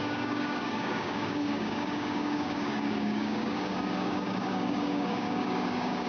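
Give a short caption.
Self-propelled forage harvester running steadily while chopping grass for silage.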